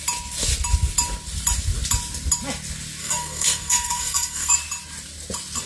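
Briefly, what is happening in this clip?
Water buffalo feeding on a pile of fresh-cut grass, tearing and chewing the stalks with irregular crisp crunches and short sharp ticks.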